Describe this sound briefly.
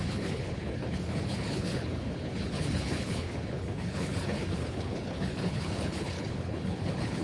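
Empty coal train's open-top coal cars rolling past, steel wheels clacking over rail joints with a steady rumble.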